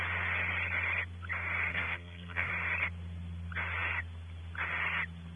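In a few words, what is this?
barn owl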